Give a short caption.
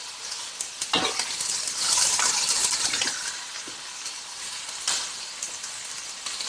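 Diced raw chicken breast and onions sizzling in hot oil in a wok, with a few sharp knocks of a spatula stirring.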